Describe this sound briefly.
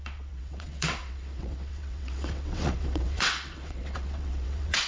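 Plastic retaining clips of a laptop's bottom access panel snapping loose one after another as the cover is pried off: several sharp snaps.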